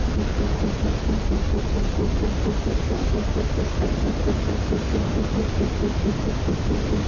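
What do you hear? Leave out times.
Narrow-gauge steam train running past at a distance, heard as a steady low rumble mixed with wind buffeting the microphone.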